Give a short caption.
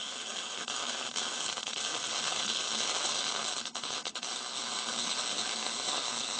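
Electric arc welding on steel: the arc's steady hiss as a weld bead is laid.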